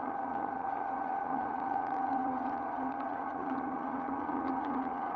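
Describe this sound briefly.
Twin-shaft shredder running empty.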